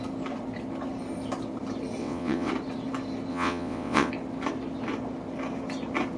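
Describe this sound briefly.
Cold, crispy fried chicken being chewed with dentures and picked apart by hand: scattered small clicks, crackles and crunches.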